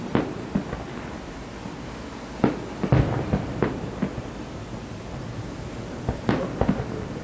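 Aerial firework shells bursting in an irregular series of sharp bangs: a quick run at the start, another cluster around the middle, and a few more near the end.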